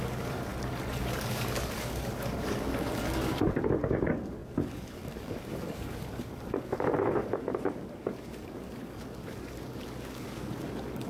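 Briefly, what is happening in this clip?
Distant aerial fireworks.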